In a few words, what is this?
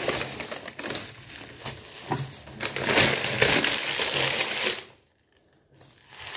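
bag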